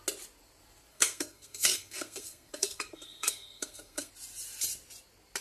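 Steel spoon scraping and clinking against the inside of a stainless steel electric kettle and a steel bowl as chicken curry is scooped out: about a dozen irregular clinks and scrapes.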